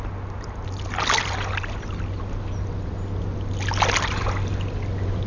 La Grande-Paroisse, France - Boat on the Seine river
Sound of the river flowing and a boat passing by on the Seine river.
28 December 2016, 09:10